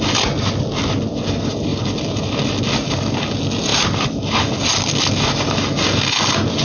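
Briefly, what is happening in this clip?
Soapy sponge being ripped apart by hand into chunks.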